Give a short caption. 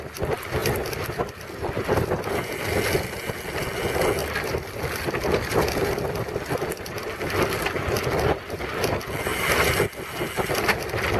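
Mountain bike riding along a dirt trail, heard from a camera mounted on the bike: the knobby tyre rolling and crunching over dirt, with frequent clicks and knocks of the bike jolting over bumps and wind buffeting the microphone.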